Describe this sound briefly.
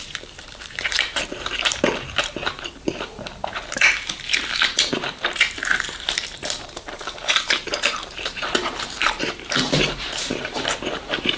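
Close-miked eating: chewing, biting and crunching of smoked beef short rib meat and green beans, heard as many short, irregular mouth clicks.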